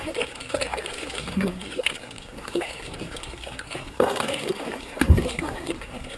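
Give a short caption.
A canoe being paddled: paddle strokes in the water with splashing, dripping and gurgling, and a few heavier thumps.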